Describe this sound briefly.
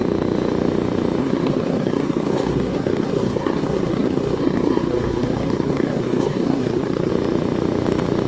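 A faint, steady low hum with no rise or fall, and a few faint ticks.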